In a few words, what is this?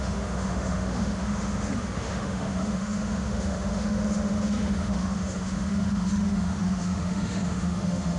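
motor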